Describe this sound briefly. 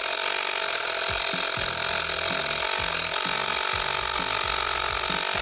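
Homemade scroll saw driven by a 12 V 775 DC motor, running with a steady whine while its blade cuts through plywood.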